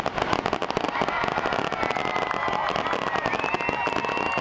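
A fireworks finale barrage: a dense, rapid run of bangs and crackles from many shells bursting at once, with a few high tones sliding in pitch above it.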